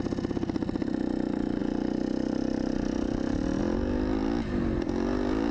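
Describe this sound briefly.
1975 Yamaha DT400B's single-cylinder two-stroke engine running under way off road. Its pitch climbs in rising sweeps through the gears and drops back at each shift or roll-off, several times over.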